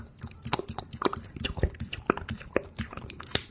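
Close-miked ASMR mouth sounds: rapid, irregular wet lip smacks and tongue clicks, made as if tasting something.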